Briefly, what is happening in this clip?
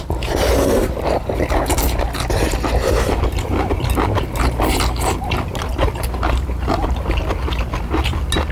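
People slurping and chewing spicy instant jjamppong noodles, with chopsticks and tongs clicking against metal plates and the pot.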